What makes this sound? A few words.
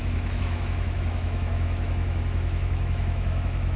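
car engine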